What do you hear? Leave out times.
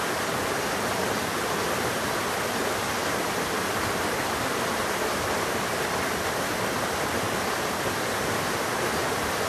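Small waterfall spilling over boulders into a rocky pool of a mountain stream: a steady, even rush of falling water.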